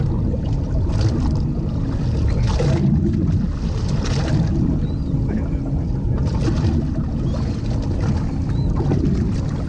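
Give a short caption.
Steady rush of wind buffeting the microphone, with water slapping and splashing against the hull of a small fishing boat on choppy water.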